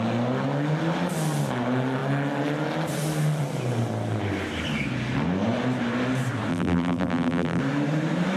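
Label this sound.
car engine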